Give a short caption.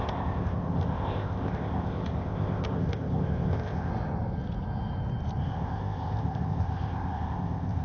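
Airplane flying overhead.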